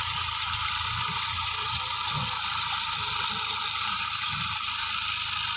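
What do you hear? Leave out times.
Fiat 480 tractor's diesel engine running steadily under load as it pulls a seed drill through tilled soil.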